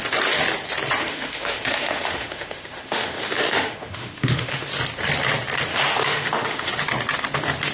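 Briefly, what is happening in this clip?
Ice cubes clinking and knocking against each other and a plastic basin as raccoons paw through them.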